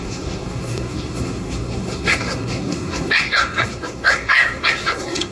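American bully puppies yipping and whining in short, high calls, several in quick succession starting about two seconds in.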